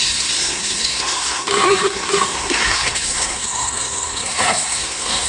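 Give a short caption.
Water spraying steadily from a hose nozzle and splashing onto a lawn tractor's mower deck, rinsing it off, with a few louder swells as the spray moves.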